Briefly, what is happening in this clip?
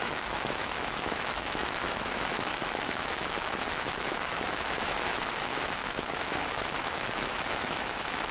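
Steady rain falling on wet paving and garden plants, an even hiss of drops.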